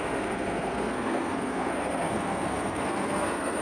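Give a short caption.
Helicopter flying low overhead and out over the pitch, its rotor and engine noise steady and loud over the broad murmur of a large stadium crowd.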